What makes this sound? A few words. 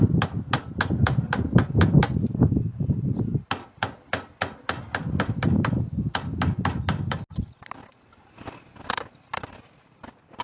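chisel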